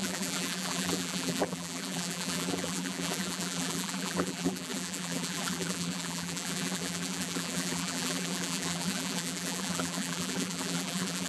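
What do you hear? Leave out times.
Radial aircraft engine running steadily at idle on a ground test stand.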